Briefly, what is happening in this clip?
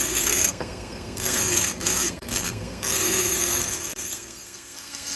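Engraving drill with a small bur grinding into an optical crystal glass block, a steady high-speed whine with a gritty hiss on top.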